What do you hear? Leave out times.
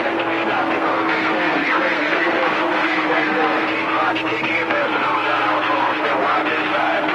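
CB radio receiving skip: several distant stations talking over one another, garbled and hard to make out, with a steady whistle of a carrier heterodyne running under the voices.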